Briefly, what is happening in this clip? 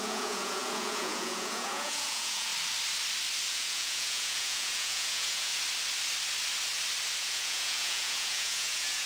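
Loud steady hiss.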